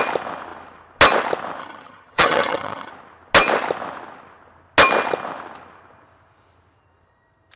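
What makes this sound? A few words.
pistol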